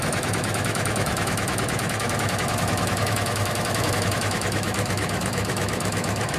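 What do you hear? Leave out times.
Osaka computerized multi-needle embroidery machine running, its needle stitching a design into fabric with a rapid, even, steady clatter.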